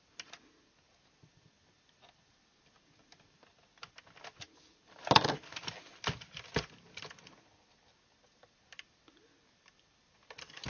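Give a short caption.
Small plastic clicks and taps from hands and tweezers working a robot vacuum's circuit board and pressing its antenna cable into a retaining slot.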